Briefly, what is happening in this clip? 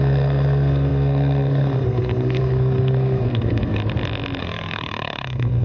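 Snowmobile engine running hard on a top-speed run, with wind rushing over the microphone. Its pitch dips briefly several times as the throttle eases.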